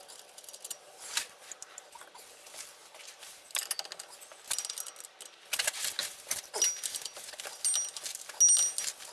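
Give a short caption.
Ratchet and spanner undoing the 18 mm nuts and bolts on a BMW E46's propshaft flex disc (guibo).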